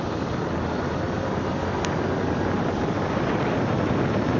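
Steady road and wind noise from a car driving over wet cobblestones in the rain, picked up by a camera mounted outside on the car, growing slightly louder. A single sharp tick about halfway through.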